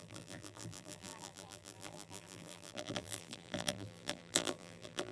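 Small metal clicks and clinks of bolts and a ring spanner being worked on an excavator's steel underside cover plate: a fast run of light clicks, then a few louder clinks in the second half, over a low steady hum.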